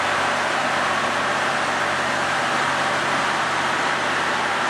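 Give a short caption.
The diesel engine and cooling fans of a standing ex-JR Hokkaido KiHa 183 diesel railcar running steadily close by, a loud even hum.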